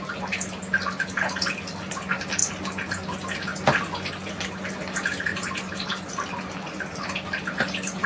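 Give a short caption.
Several kittens eating wet cat food from bowls: a continuous, irregular patter of small wet chewing, licking and smacking clicks. A steady low hum runs underneath.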